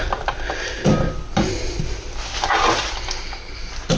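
A knife cutting cucumber into cubes on a chopping board: a few faint taps and clicks of the blade against the board, the clearest about a second in and again half a second later.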